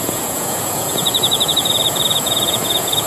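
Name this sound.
insect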